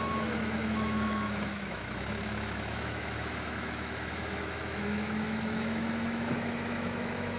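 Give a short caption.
Heavy construction machinery engines running and revving, their pitch rising and falling several times.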